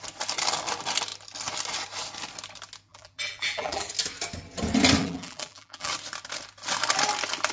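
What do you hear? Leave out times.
A metal springform cake pan being opened and lifted off a sponge cake: parchment paper rustling and crinkling, with light clicks and clatter of the pan against a wire cooling rack.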